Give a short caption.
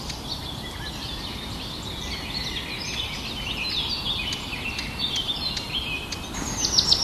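Birds chirping and calling throughout.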